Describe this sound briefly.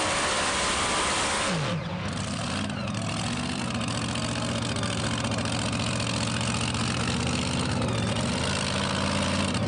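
Supercharged engine of a modified two-wheel-drive pulling truck under full power on a pull.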